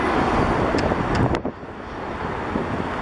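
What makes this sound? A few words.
jet airliner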